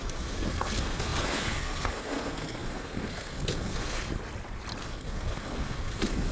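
Hull and outriggers of a Hobie Adventure Island sailing kayak-trimaran rushing through 2 to 3 ft chop, water splashing along the sides with a few sharp wave slaps, under heavy wind buffeting on the microphone.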